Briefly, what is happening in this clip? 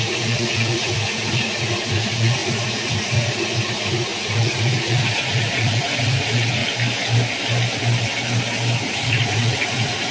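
Seasoned beef neck bones searing in a hot skillet: a steady sizzle.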